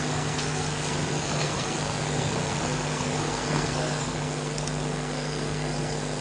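Steady electrical hum and hiss, with a brief rustle a fraction of half a second in.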